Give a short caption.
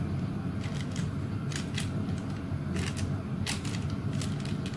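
Silicone spatula scraping and tapping against a metal pan while thick chocolate batter is smoothed level: a string of short, irregular clicks over a low steady hum.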